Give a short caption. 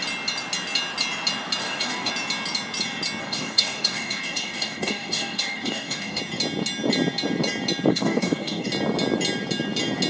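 Railroad grade-crossing bell ringing in an even, rapid rhythm. Under it.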